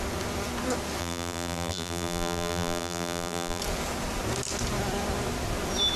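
Bumblebee buzzing in flight, a low hum that swells and fades as it moves about, with a few sharp clicks and a brief high chirp near the end.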